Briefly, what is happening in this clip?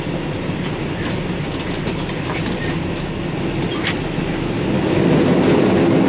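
Truck cab noise while driving on a rough dirt road: a steady engine and road rumble with a few sharp rattles and clicks.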